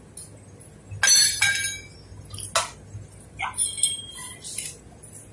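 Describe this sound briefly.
Metal clinking.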